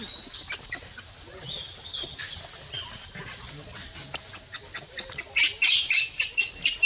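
Infant macaque squealing: a few high, gliding cries, then a rapid run of about ten loud, sharp squeals, about five a second, in the second half. A steady high insect whine runs underneath.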